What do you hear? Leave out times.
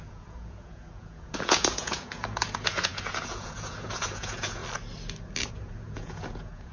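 Bag of oat flour crinkling as it is handled, in two stretches of dense crackling.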